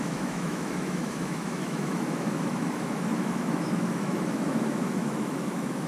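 Steady low rumbling background noise outdoors, with no distinct sound standing out above it.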